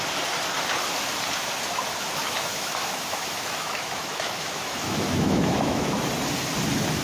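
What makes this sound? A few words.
rain and hail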